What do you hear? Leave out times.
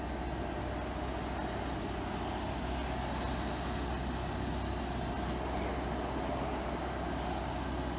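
Steady city street traffic noise with a low engine rumble.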